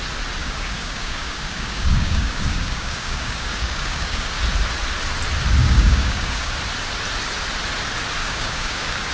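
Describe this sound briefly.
Close thunderstorm: steady heavy, driving rain.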